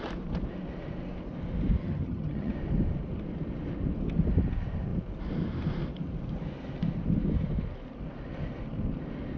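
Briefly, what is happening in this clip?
Wind buffeting the microphone of a camera on a moving bicycle: a loud, uneven low rumble that rises and falls in gusts.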